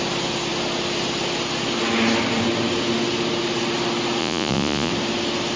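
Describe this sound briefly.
Hydraulic drive of a scrap-metal bale breaker running, a steady machine hum made of several tones that strengthen and shift a few times as the cylinders work the clamping arms around the scrap bale.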